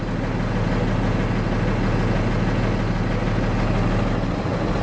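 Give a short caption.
Semi-truck diesel engine running steadily while its air compressor builds brake air pressure toward governor cut-out.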